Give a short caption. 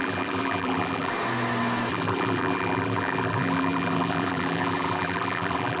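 A 1990s vacuum cleaner running steadily: a constant motor hum with a broad rush of air, holding an even level.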